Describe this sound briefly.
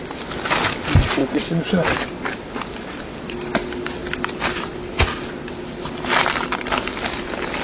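Dry branches and brush cracking and rustling as they are pulled by hand off a brush pile, in scattered faint snaps and crunches.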